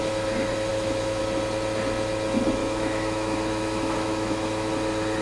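Steady mechanical hum with a few held tones from milking parlour machinery running while cows are being milked.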